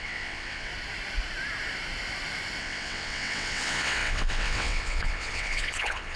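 A wave surging through a wave pool: steady water noise swells into a rush about four seconds in. Near the end come several loud, sharp splashes of water right at the microphone.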